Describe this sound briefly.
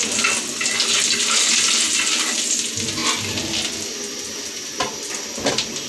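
Nigella seeds sizzling in hot mustard oil in a pan as they are lightly fried and stirred with a spatula; the sizzle slowly dies down.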